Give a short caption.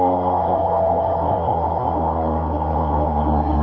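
Maserati GranTurismo MC Centennial Edition's V8 idling, its pitch slowly falling as the idle settles.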